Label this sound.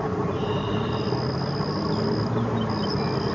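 insects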